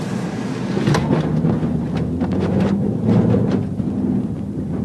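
Vehicle engine running steadily, heard from inside the cabin while driving over a bumpy track, with a few sharp knocks and rattles from the ride, the clearest about a second in.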